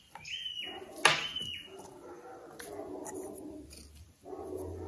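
Handling noise as a cut-open FRAM oil filter is taken apart by gloved hands: the top comes off the steel can and the paper cartridge is pulled out. There is a sharp click about a second in and a few short squeaks.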